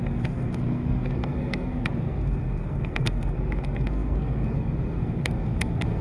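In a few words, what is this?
car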